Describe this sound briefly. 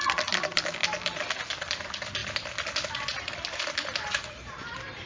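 An F1 aerosol spray-paint can being shaken.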